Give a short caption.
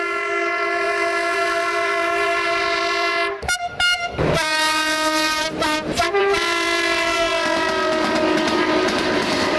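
Horns of Romanian 060-DA (LDE2100) diesel-electric freight locomotives, sounded as multi-tone chords.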